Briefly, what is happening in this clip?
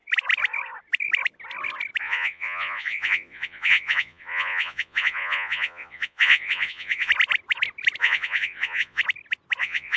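Quail calling: a dense, nearly unbroken run of short, sharp chirping notes with only brief pauses, the kind of call played to lure quail for hunting.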